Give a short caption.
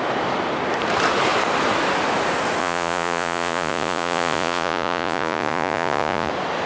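Ocean surf washing against rocks below a cliff, a steady rushing noise.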